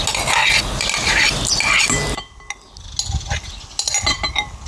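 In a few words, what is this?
spoon and bowl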